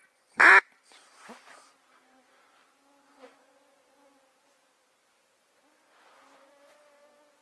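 Two loud, short duck quacks close by, about half a second apart near the start, then a fainter one. After that comes the thin whine of mosquitoes around the microphone.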